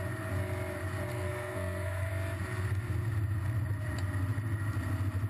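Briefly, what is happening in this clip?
Triumph Spitfire production race car's four-cylinder engine running hard, heard loud from the open cockpit, its note dropping and rising as the car brakes for corners and accelerates out of them.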